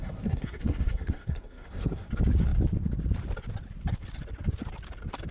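Close scuffs, rustles and irregular knocks of a rock climber moving on granite: gloved hands and climbing shoes on the rock and a jacket rubbing, heard through a helmet-mounted camera. The noise is loudest about two to three seconds in.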